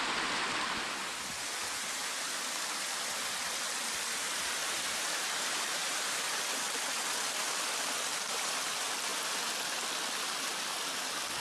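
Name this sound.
stream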